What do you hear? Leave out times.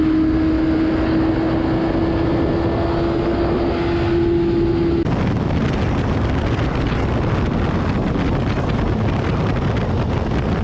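BMW S1000RR inline-four engine pulling at highway speed, its note rising steadily with two short drops in pitch at upshifts.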